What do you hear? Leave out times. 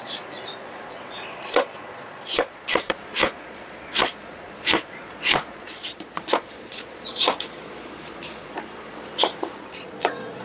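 Kitchen knife cutting peeled green mango on a wooden cutting board.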